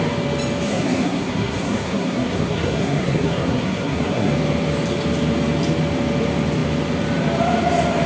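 Electric stand fan running steadily: an even low hum and rumble with one constant faint tone above it.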